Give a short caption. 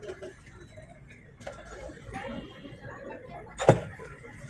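Sharp knocks and clinks of a glass soda bottle and stall utensils handled on a steel counter.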